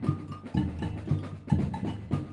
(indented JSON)
{
  "title": "Maximilian Park, Hamm, Germany - Samba drums in the park",
  "date": "2020-09-06 16:00:00",
  "description": "Samba grooves beim Eine-Welt-und-Umwelttag mit Sambanda Girassol.\nmehr Aufnahmen und ein Interview hier:",
  "latitude": "51.68",
  "longitude": "7.88",
  "altitude": "66",
  "timezone": "Europe/Berlin"
}